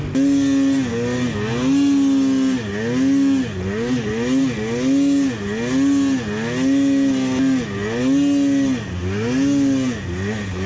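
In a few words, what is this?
snowmobile engine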